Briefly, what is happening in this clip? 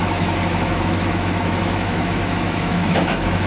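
JCB 3DX backhoe loader's diesel engine running steadily while the backhoe arm digs into a sand heap.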